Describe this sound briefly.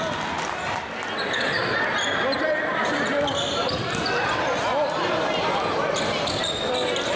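Live sound of a basketball game in a large gym. A basketball is dribbled on the hardwood court under a continuous mix of crowd and player voices, all echoing in the hall.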